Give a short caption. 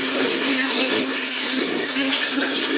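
Water running steadily from a wall tap into a galvanized metal bucket, filling it.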